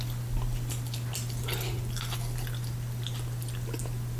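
Close-up mouth sounds of someone chewing a bite of wrap: soft chewing with faint small clicks, over a steady low electrical hum.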